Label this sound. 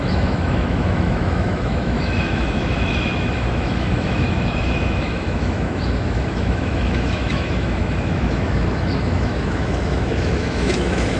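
background rumble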